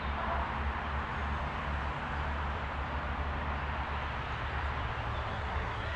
Büchelstraße, Bonn, Alemania - The Edge
Nordrhein-Westfalen, Deutschland, 14 June 2021